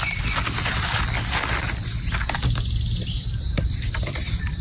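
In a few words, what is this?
leaf litter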